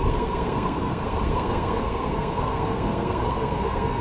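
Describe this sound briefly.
Wind blowing across the phone's microphone outdoors: a steady rumbling rush with a couple of brief gusts.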